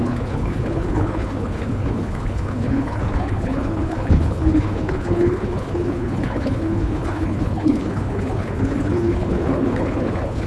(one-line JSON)
{"title": "Strada Postăvarului, Brașov, Romania - 2020 Christmas in Brasov, Transylvania - A Suprisingly Calm Street", "date": "2020-12-25 17:55:00", "description": "It was Christmas yesterday, so I took a walk through the historical city centre. Despite the pandemic there were many people on the streets. Yet as usual, they pack the \"main street\" of sorts (think Oxford Street in London) but a couple of steps away there's a parallel street which is almost empty so you can hear rain drops and roof drainpipes. Recorded with Superlux S502 Stereo ORTF mic and a Zoom F8 recorder.", "latitude": "45.64", "longitude": "25.59", "altitude": "588", "timezone": "Europe/Bucharest"}